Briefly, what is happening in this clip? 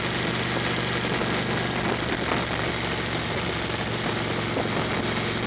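Car driving on a gravel road, heard from inside the cabin: steady engine hum over a constant rush of tyre noise on the gravel.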